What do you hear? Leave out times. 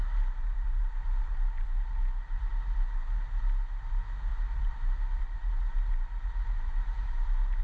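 Vehicle driving slowly over a rough, unsealed track.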